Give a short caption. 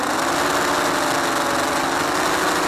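Model aircraft's motor and propeller heard from the onboard camera, a buzzing whine whose pitch rises and falls with the throttle.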